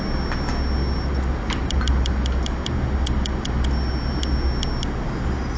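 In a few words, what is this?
hum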